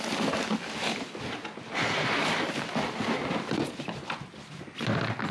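Hard plastic storage-tote lid being taken off and set down on another tote with a sharp knock about five seconds in. Before it come rustling of packaged items being handled inside the bins and a lighter knock.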